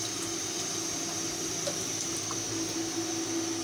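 Water poured in a steady stream from a plastic bottle into a steel bowl, with a steady hum underneath.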